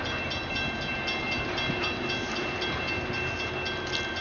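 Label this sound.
train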